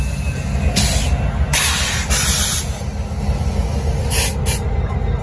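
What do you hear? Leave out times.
Canadian Pacific GP20C diesel locomotive idling with a steady low rumble, broken by four short bursts of compressed-air hiss.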